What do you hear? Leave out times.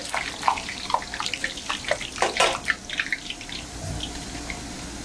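Deep frying in a wok of hot oil.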